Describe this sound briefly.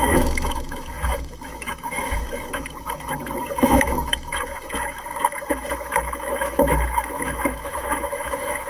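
Water lapping and splashing against the hull of an Optimist sailing dinghy under way.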